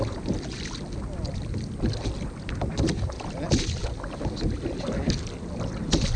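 Wind buffeting the microphone over choppy water lapping and splashing against a kayak's hull, with scattered small knocks and splashes throughout.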